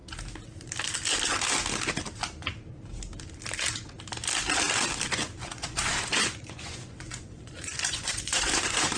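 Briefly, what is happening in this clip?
Foil trading-card pack wrappers being torn open and crinkled by hand. Lighter handling noises come first.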